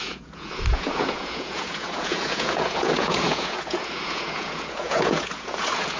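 Footsteps and rustling through ferns, grass and leaf litter as a person walks down a wooded slope, with louder steps about two and a half and four and a half seconds in. A dull knock about half a second in.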